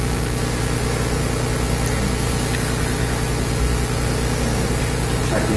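Steady room tone: a low, even hum under a light hiss, with no speech and no sudden sounds.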